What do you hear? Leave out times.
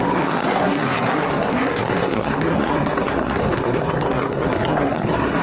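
Wind rushing over the microphone of a camera moving along a road, a steady loud noise, with the travel noise of the vehicle mixed in.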